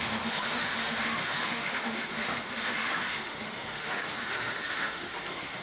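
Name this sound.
pouring water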